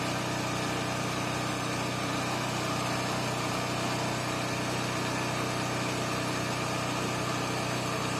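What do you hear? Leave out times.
United Power 3300-watt portable gas generator's engine running at a steady speed, a constant engine drone with a held hum.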